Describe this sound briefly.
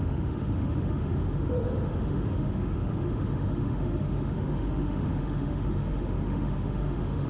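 Steady cabin drone of a jet airliner in flight, heard from a window seat beside the wing: the underwing turbofan engine and rushing airflow making a deep, even noise shortly after takeoff.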